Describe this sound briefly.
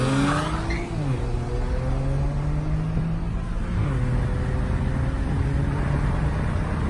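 Tuned BMW 335i's turbocharged inline-six at full throttle, heard from inside the cabin.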